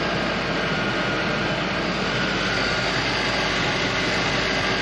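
Hearse's engine idling under the open hood with the AC on, a steady mechanical running noise with a faint high whine from the belt drive. The system is being charged with refrigerant and the new compressor's clutch is not yet kicking on consistently.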